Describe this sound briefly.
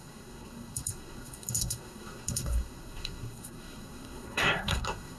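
Computer mouse clicking.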